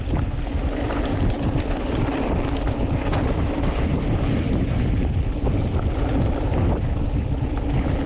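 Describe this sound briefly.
Wind buffeting the microphone while riding a mountain bike, with a steady low rumble underneath.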